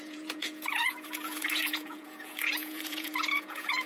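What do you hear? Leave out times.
Spice containers and a stainless steel bowl being handled while seasoning food: scattered sharp clicks and taps, with clusters of short squeaky chirps and a steady hum underneath.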